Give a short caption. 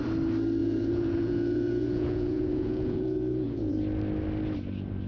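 2019 Apollo 250RX dirt bike engine running at high, steady revs while riding, with wind on the microphone.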